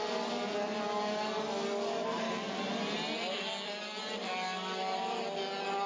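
Several 125cc two-stroke racing kart engines run hard at high revs as a pack of karts passes. Their overlapping pitches rise and fall as they go by.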